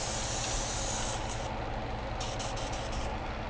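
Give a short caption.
Paasche airbrush spraying in spells of steady hissing, cut off and restarted several times.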